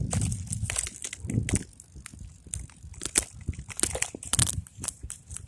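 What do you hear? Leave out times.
Crackling and buffeting on earbud microphones while riding a road bike over bumpy, cracked pavement: dense, irregular clicks and scrapes.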